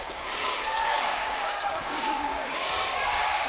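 A basketball being dribbled on a hardwood court during live play, over the steady noise of the arena crowd.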